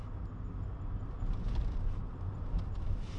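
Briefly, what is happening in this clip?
Naturally aspirated VR6 engine of a VW Golf Cabrio under throttle, heard from inside the car, with a deep exhaust rumble that swells and eases.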